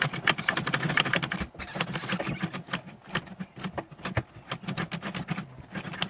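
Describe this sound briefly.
Sewing machine stitching through leather: a fast, even clatter of the needle mechanism.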